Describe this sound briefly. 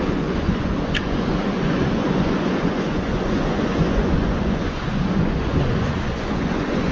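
Surf washing over a rocky shoreline, a steady rush of water with wind buffeting the microphone.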